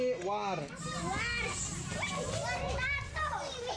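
A group of children shouting and chattering excitedly in Indonesian, several high voices overlapping, calling out about a snake tattoo.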